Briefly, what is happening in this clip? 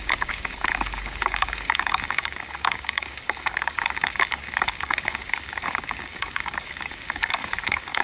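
Rain on a GoPro camera's waterproof housing: a dense, irregular patter of sharp ticks from drops striking it, over a low steady rumble.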